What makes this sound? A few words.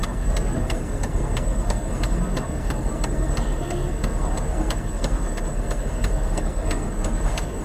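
turn signal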